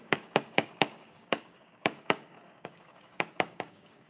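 Chalk tapping on a chalkboard as characters are written: about a dozen short, sharp clicks at an uneven pace, one for each stroke.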